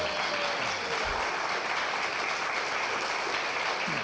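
A room full of people applauding, with some laughter mixed in. The applause is louder than the talk around it.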